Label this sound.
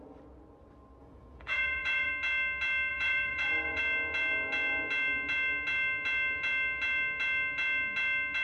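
train bell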